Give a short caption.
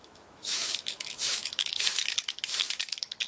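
Tamiya aerosol spray paint can spraying a model kit part in bursts.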